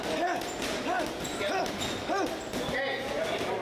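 Boxing gloves hitting heavy punching bags in a run of thuds, under a pitched sound that keeps rising and falling about every half second.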